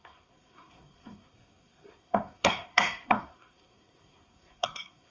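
Metal spoon clinking and scraping against a china plate while scooping rice: a quick run of four clicks about halfway through and one more near the end.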